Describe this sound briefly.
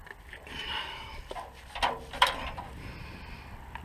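Hand ratchet being worked in short strokes, giving brief spells of rasping clicks.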